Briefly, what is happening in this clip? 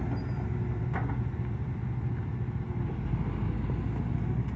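Volvo EW145B wheeled excavator's diesel engine running steadily.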